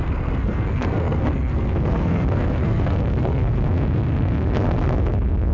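Boeing 747 freighter's four jet engines at takeoff thrust during the takeoff roll: a loud, continuous low rumble that overloads the microphone, with occasional sharp crackles.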